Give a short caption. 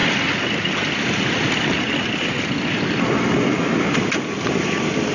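Motorised watercraft engines running out on open water: a steady, noisy engine drone.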